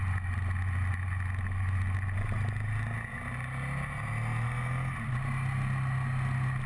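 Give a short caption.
Ducati ST4S's 90-degree V-twin engine running under way, heard from a camera mounted on the bike.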